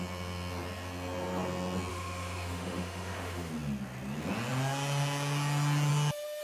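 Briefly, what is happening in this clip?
Parkside PMFS 200 C3 multi-function sander, fitted with its rectangular orbital-sander base, running at maximum speed and sanding paint off a wooden board, its motor pitch dipping and recovering as it is pressed onto the wood.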